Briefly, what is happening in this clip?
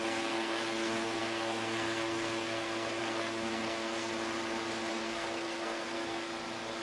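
Antique Martinot 10-inch oscillating electric desk fan running: a steady motor hum over the rush of the spinning blades. Its loudness slowly rises and falls as the head oscillates back and forth.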